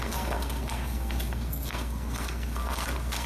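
Gift wrapping paper crinkling and tearing in faint, scattered crackles as a Welsh Terrier puppy chews and tugs at it.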